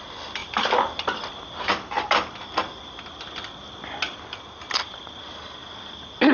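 Plastic clicks and cable rustles from a small CCTV camera and its USB power cord being handled, fitted and plugged in, with one louder rustle near the end. A steady high trill of crickets runs underneath.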